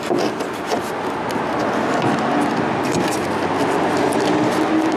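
Hands pressing a pleated cabin air filter down into its plastic holder and under the retaining tabs: a few sharp clicks and rustles of the filter edge and frame, over steady background noise that slowly grows louder.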